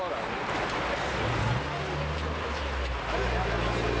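A motor vehicle's engine running close by, its low steady hum coming in about one and a half seconds in, over the chatter of a crowd.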